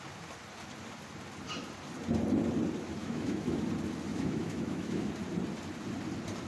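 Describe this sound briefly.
Steady rain with thunder.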